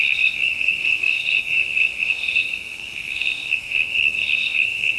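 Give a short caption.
Night-time chorus of calling animals: a steady, high-pitched pulsing chirr, repeated in long trains with brief pauses.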